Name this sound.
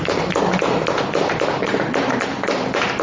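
clapping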